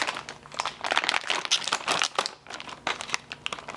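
Plastic wrapper of a roasted seaweed snack pack crinkling and crackling as fingers work it open, with a brief pause about two and a half seconds in.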